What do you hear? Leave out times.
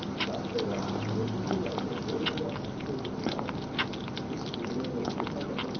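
Kitten eating cat food from a bowl, faint irregular licking and chewing clicks.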